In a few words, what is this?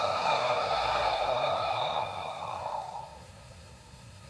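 human voice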